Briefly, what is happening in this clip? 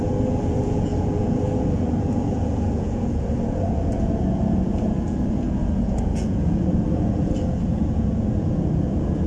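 Solaris Urbino 12 city bus on the move, heard from inside the passenger cabin: a steady engine and road rumble.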